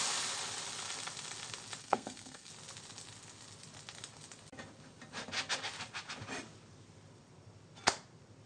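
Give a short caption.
Pancake batter sizzling as it is poured into an oiled frying pan, the sizzle slowly fading as it cooks.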